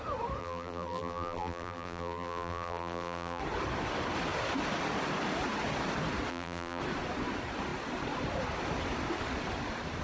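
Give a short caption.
Surf and wind on a jetty.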